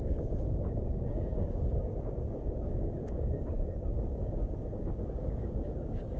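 Wind buffeting the camera microphone: a steady, fluttering low rumble.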